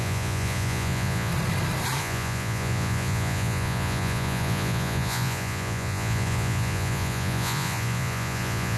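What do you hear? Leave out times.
An RV's 454 V8 engine idling unevenly, its speed wandering up and down, with occasional sharp clicks. The engine has been running rough.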